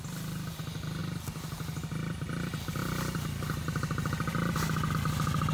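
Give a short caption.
Child's mini motorcycle engine running steadily as it is ridden across the grass.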